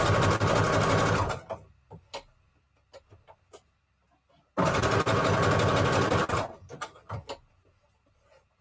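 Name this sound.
sewing machine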